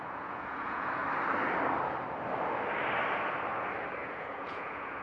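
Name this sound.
freight train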